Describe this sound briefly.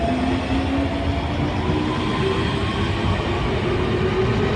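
Keio Inokashira Line electric commuter train pulling away, its traction motors whining in a steadily rising pitch as it picks up speed, over the noise of the wheels on the track.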